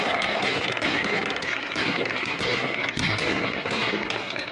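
Fireworks display: a dense, unbroken run of crackling pops and bangs as many shells and crackle stars burst in quick succession.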